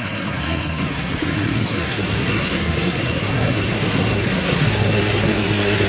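Low engine drone, steady, growing a little louder from about four seconds in.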